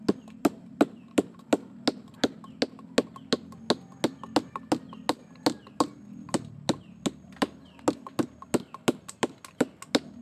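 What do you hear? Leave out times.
Sugar palm male flower stalk being beaten gently with a mallet.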